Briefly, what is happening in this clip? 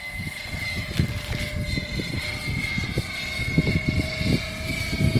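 Radio-controlled scale CV-22 Osprey tiltrotor model in flight: its motors and rotors make a steady high whine that holds nearly one pitch, drifting slightly as the model passes, over an uneven low rumble.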